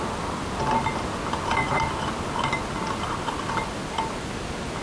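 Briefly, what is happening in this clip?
A utensil irregularly clinking against a shallow glass dish as it stirs a liquid, the glass ringing briefly after the louder knocks.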